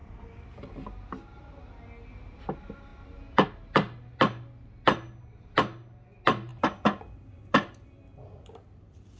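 A few light taps, then about nine sharp knocks over some four seconds, some in quick pairs, as the axe with its ebony handle is rapped butt-down on a hard block to seat the Keen Kutter axe head on the handle; several knocks leave a brief low ring.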